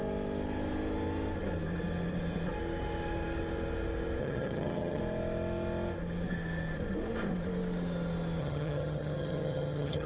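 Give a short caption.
The V8 engine of a 1991 VN Commodore touring car at full racing load, heard from inside the cabin: its note climbs steadily through each gear and drops sharply at the gear changes, several times over.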